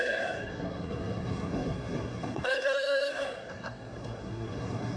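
Horn of a small antique-style open car tooting twice: a short blast, then a longer one about two and a half seconds in.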